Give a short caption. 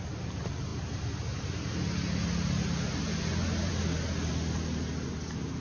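A motor engine running steadily with a low hum and a hiss over it.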